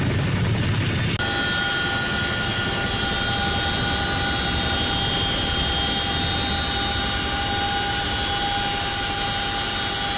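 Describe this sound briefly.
CH-47 Chinook twin-rotor helicopter running.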